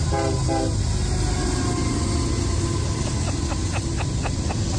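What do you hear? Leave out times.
Freight train passing.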